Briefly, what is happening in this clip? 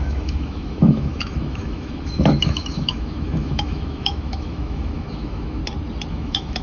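Metal spoon clinking against a glass jar and a glass bowl while fruit preserve is spooned out.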